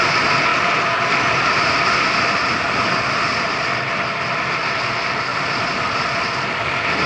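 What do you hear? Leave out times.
Kymco Agility City 125 scooter's single-cylinder four-stroke engine running steadily at cruising speed, with road and wind noise.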